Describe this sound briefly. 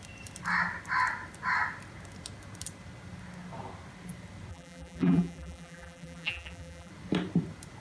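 Plastic bottle of coconut oil handled and poured into a non-stick frying pan.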